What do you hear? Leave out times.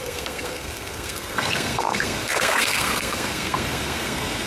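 Light rain falling on a river, scattered drops ticking on the water and leaves.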